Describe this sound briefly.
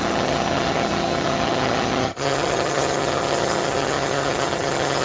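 Small diesel engine running steadily, powering the hydraulic pump of a log splitter as logs are split.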